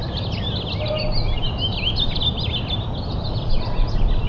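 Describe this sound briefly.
Outdoor nature sound in three cuts: faint background with scattered bird chirps.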